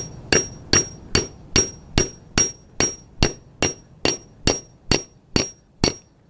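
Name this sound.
hammer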